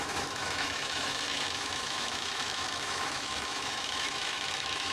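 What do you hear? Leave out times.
Tyre strip cutting machine running, its motor driving two circular cutter discs that pull a tyre sidewall through and slice it into a strip.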